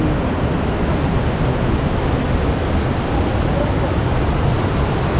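Waterfall and rocky cascade rushing, a loud, even wash of falling water.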